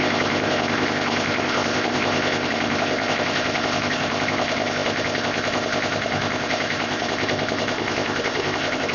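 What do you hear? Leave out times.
Chinese flame licker (vacuum) engine running fast, giving a rapid, even stream of pops and clatter.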